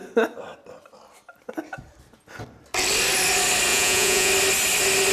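A handheld power tool starts about two and a half seconds in and runs steadily with a constant whine, after a few clicks and knocks of handling.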